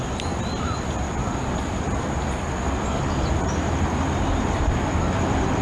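Distant diesel freight locomotive approaching, a low rumble slowly growing louder, under a steady high-pitched insect drone.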